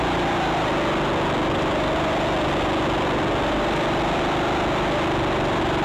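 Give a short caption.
Go-kart engine running loud right at the microphone.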